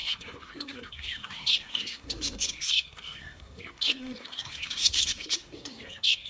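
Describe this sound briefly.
A flock of budgerigars chattering and warbling in busy, overlapping chirps.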